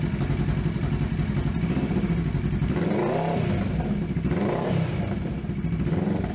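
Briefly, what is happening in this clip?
2015 Kawasaki Versys 650's parallel-twin engine running through an IXIL L3X Dual Hyperlow XL exhaust with the baffles removed.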